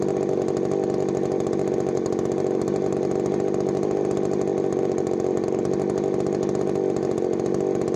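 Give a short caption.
Poulan 3400 Countervibe two-stroke chainsaw idling steadily.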